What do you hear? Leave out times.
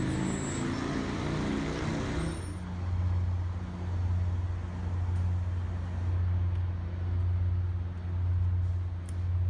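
City street traffic and large vehicles.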